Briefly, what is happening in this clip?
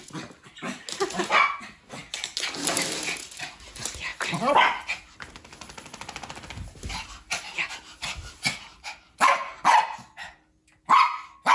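Two small dogs, a Maltipoo and a Pomeranian, barking excitedly in play: many short, sharp barks in quick runs.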